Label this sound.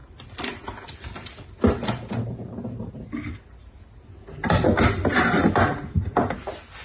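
clicking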